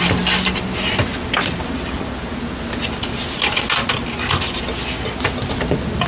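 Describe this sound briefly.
Copper wire being bent and shaped with small pliers on a desk.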